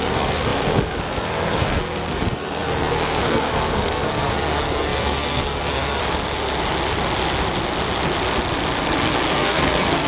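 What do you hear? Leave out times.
Motorcycle riding at speed, its engine running steadily under heavy wind and road noise.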